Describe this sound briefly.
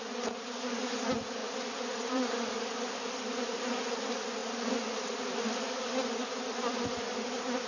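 A dense swarm of honeybees buzzing, a loud, steady hum of many wings, as they work over extracted honey frames in a frenzy cleaning out the leftover honey.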